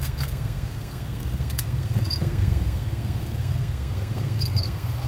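Brown tabby American Shorthair cat purring close up: a steady low rumble. A few faint high clicks are scattered through it.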